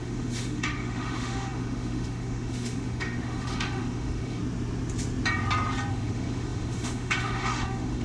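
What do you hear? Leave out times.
Propane burner running under a cast iron wok of boiling water, a steady low rumble.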